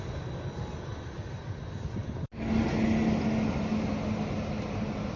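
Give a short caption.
Edinburgh tram (CAF Urbos) running past and away along the street, with a faint high motor whine that fades.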